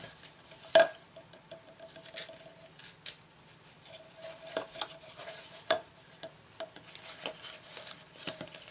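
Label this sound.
scissors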